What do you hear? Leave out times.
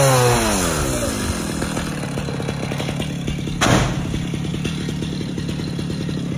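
Small two-stroke chainsaw running and being revved in repeated bursts, the pitch surging up and falling back several times.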